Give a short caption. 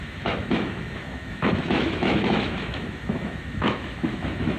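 Fireworks going off across a city: a dozen or so sharp bangs and pops at irregular intervals, some in quick clusters, over a steady low rumble.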